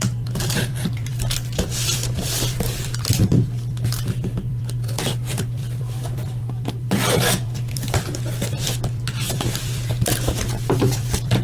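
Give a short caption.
Box cutter slicing the packing tape on a cardboard shipping case, with irregular scrapes and knocks as the cardboard is handled and opened. A steady low hum runs underneath.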